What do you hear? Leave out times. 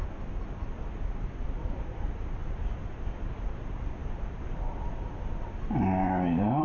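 A thin stream of water trickling steadily as it is poured off the top of a jar of settled black slurry.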